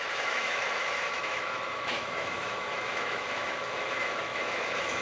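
Milling machine spindle running as a twist drill bores through 0.09-inch S30V steel knife stock: a steady whirring hiss with a high whine held at one pitch.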